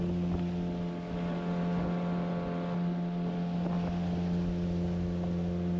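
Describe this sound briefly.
Boat's outboard motor running at a steady speed while the boat is underway: a constant, even hum with a rush of wind and water.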